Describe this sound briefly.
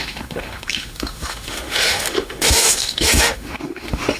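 Close-miked eating sounds: wet chewing and slurping of cup noodles.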